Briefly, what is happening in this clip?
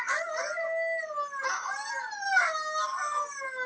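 Husky howling in long, wavering calls that bend up and down in pitch.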